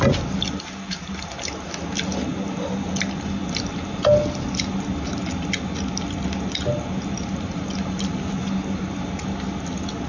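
Spaghetti with egg and bacon frying in a wok, with faint crackling over a steady low hum. A metal utensil knocks against the pan twice, about a quarter second in and about four seconds in, the second knock ringing briefly.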